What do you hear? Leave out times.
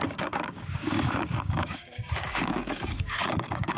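Cardboard packaging being pulled apart and handled, its flaps and panels scraping and rubbing against each other over and over.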